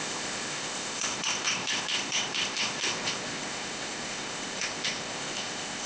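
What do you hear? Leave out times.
Light metal-on-metal taps from a hammer striking a pin punch held against a CNC router spindle's bearing assembly.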